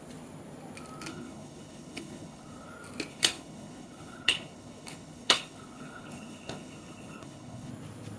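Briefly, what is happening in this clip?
Irregular sharp clicks and scraping of a hacksaw blade and pliers picking and cutting tangled thread off the armature shaft of a small electric air blower; the thread wound round the shaft is what had jammed the motor.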